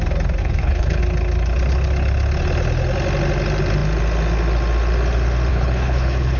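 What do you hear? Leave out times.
Mitsubishi Delica van's engine running while driving, heard from inside the stripped cabin with the engine cover off, so the engine is loud and close.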